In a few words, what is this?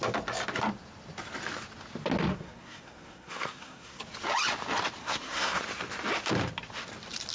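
knocking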